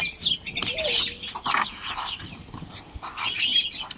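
Small songbirds chirping in the background, many short high calls scattered throughout.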